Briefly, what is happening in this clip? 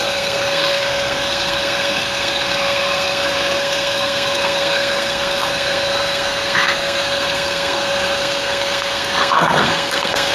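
Dogs at play.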